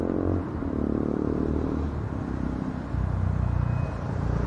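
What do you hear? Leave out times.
City street traffic: a steady rumble and hiss of road traffic, with the engines of passing vehicles rising and falling in pitch several times as they go by.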